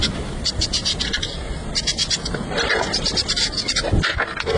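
Marker pen scratching along a steel plate in a series of short strokes, tracing the outline of an old scythe blade.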